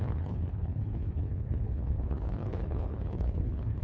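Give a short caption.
Rocket engine firing on SpaceX's Grasshopper reusable test rocket during a vertical takeoff-and-landing flight, heard through a hall's loudspeakers.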